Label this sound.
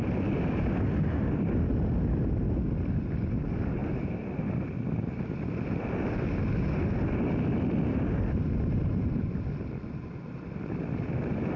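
vehicle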